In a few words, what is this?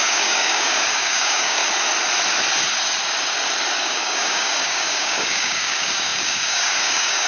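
ocean waves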